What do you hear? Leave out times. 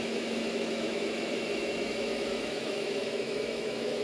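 Kirby upright vacuum running steadily in its carpet shampoo setup, scrubbing the carpet: an even motor whine with a steady low hum underneath.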